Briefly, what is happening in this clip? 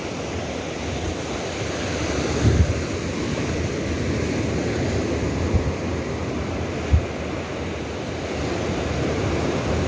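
Small surf breaking and washing up a sandy beach, a steady rush that slowly swells and eases, with wind buffeting the microphone and a few brief low thumps.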